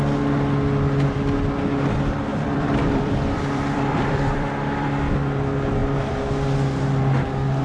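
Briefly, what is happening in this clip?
Outboard motor on a small aluminium dinghy running steadily at speed.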